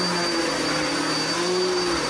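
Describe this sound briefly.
Upright vacuum cleaner running steadily as it is pushed back and forth over carpet.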